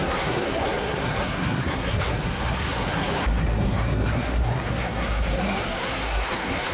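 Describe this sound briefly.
Tour boat running through open sea, its hull throwing up churning water while wind buffets the microphone.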